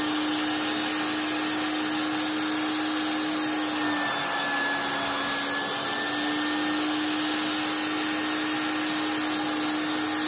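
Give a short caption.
Upholstery spray-extraction cleaner's vacuum motor running steadily as its hand-tool nozzle is worked over a fabric chair seat.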